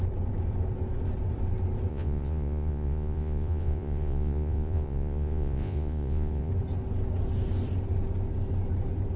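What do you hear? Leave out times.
Steady road and engine rumble heard from inside a moving vehicle, with a constant low hum and a faint, even whine above it. A few brief light clicks come through.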